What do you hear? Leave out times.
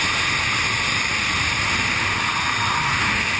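Steady, loud rush of air buffeting a GoPro camera during wingsuit flight, with no letup.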